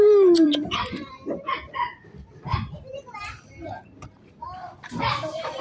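Mostly human voices: a long, held vocal sound at the start that falls in pitch as it ends, then scattered short bits of speech, with more talking near the end.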